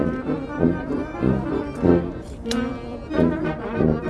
berlin, maybachufer: speakers corner neukölln - the city, the country & me: balkan street band
balkan street band with accordions and brass section
the city, the country & me: april 12, 2011